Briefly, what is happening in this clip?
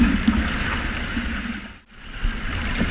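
Water rushing and hissing along the hull of a Hanse 355 sailing yacht under sail, over a low steady rumble.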